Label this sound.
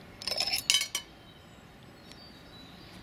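glass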